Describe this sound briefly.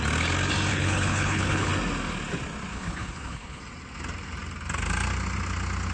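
Swaraj 855 tractor's three-cylinder diesel engine working under load as it pulls a loaded trolley.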